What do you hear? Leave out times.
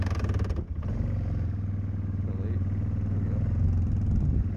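Yamaha Kodiak ATV's single-cylinder engine running steadily while riding.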